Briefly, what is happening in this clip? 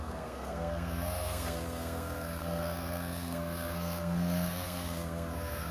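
Backpack petrol brush cutter running at high throttle while its 45 cm blade cuts waist-high cogon grass.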